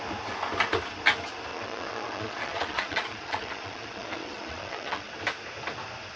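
Heljan O gauge Class 50 model diesel locomotive running on the layout track, its wheels giving irregular clicks over the rail joints, the loudest about a second in.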